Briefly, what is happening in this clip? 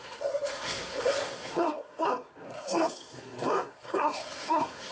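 Many shelter dogs barking and yelping.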